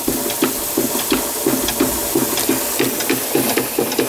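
Märklin 4147/11 live steam ship's engine running at a slow tick over, its exhaust beating evenly about three times a second over a steady hiss of steam.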